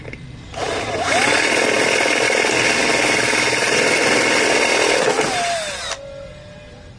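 Cordless drill boring screw holes through a clear plastic headlight lens. The motor whine rises as it spins up about half a second in, runs steadily for about five seconds, then cuts off and winds down.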